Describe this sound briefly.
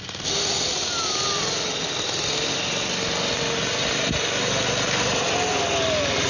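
Small youth snowmobile engine (Yamaha SRX 120) running as the sled is ridden around, its pitch rising and falling with the throttle.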